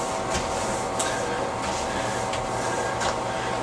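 Steady low hiss of a quiet room with a few faint, scattered ticks from a window-cleaning pole and squeegee being handled.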